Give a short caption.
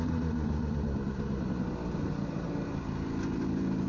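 Aprilia 50cc motorcycle engine running under way.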